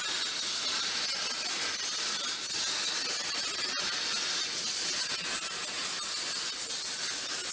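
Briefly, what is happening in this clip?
Plasma torch on a CNC gantry drilling and cutting machine cutting through steel plate: a loud, steady hiss with a high-pitched whine in it.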